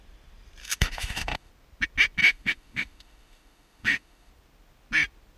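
Duck quacking, loud and close: a quick run of about five quacks, then two single quacks about a second apart. About half a second in there is a short loud burst of rustling noise.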